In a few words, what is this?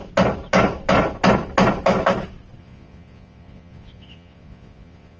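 tool strikes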